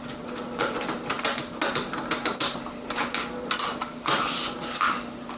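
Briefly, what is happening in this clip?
A run of irregular clicks and clatters as small objects are handled on a tabletop.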